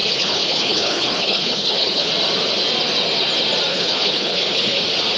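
Dense, steady chorus of many caged canaries singing and chirping at once, a continuous high twittering din, with a low murmur underneath.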